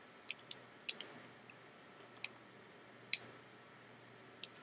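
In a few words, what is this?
clicks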